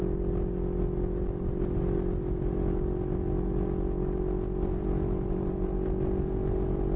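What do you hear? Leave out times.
CFMoto 400NK's parallel-twin engine running steadily at cruising speed, heard from the rider's chest with wind buffeting the microphone.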